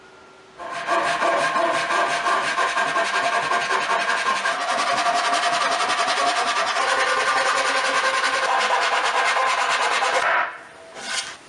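Japanese pull saw cutting quickly through cherry branch rounds, a fast steady run of rasping strokes that ends with a sharp crack about ten seconds in.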